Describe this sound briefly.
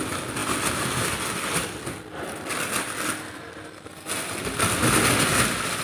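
Thin white plastic bag crinkling and rustling as a hand rummages through lumps of charcoal inside it, the lumps shifting and scraping together. It comes in stretches with a couple of short lulls.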